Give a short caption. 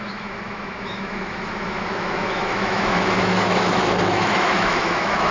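Road traffic: vehicles passing one after another.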